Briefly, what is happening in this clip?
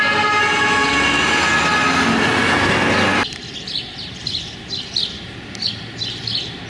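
German fire engines' two-tone sirens (Martinhorn), with an emergency vehicle approaching and passing; after a sudden cut the sirens stop and short high chirps like small birds are heard over quiet street sound.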